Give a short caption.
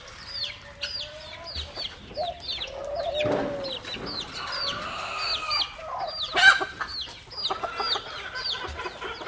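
Farmyard chickens.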